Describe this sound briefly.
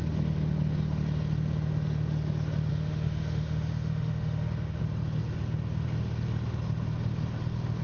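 Vohl VL-350 loader-mounted snow blower working.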